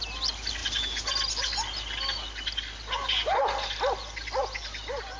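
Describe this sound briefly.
A pack of hunting dogs barking and yelping, many short calls one after another.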